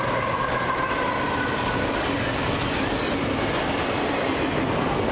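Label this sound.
freight train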